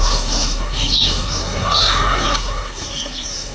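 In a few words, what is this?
bird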